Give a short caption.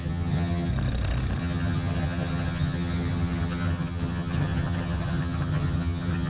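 Briggs & Stratton LO206 single-cylinder four-stroke kart engine running hard at racing speed, heard onboard from the kart itself, with a steady loud drone.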